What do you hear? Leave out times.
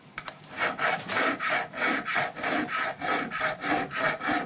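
Hand file rasping across the corner of a mild steel horn block held in a vice, filing it to a marked radius.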